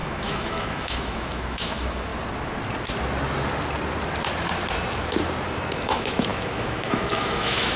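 Sparse, irregular sharp clicks and taps over a faint low room hum, with a cluster of them about two-thirds of the way through.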